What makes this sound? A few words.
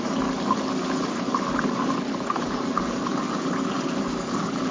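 water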